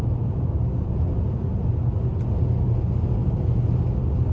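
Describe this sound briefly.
Steady low rumble of tyres and engine heard from inside a vehicle cruising at highway speed.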